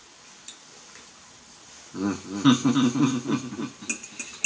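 A man's wordless voice for about two seconds. Near the end a metal fork clicks against a ceramic plate several times.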